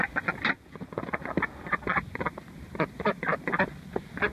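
Domestic ducks quacking, a run of short quacks one after another.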